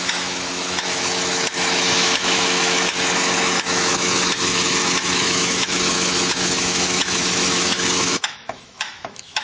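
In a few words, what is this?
steering rack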